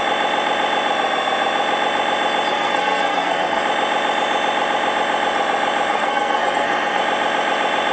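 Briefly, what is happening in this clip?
1/14-scale RC construction machine running, a steady mechanical drone.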